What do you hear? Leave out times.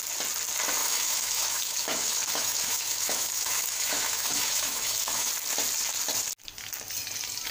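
Fish heads frying in hot oil in a metal wok: a steady, loud sizzle.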